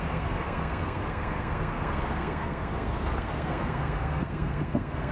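Road traffic: buses and cars driving by on a city street, with a steady low engine hum.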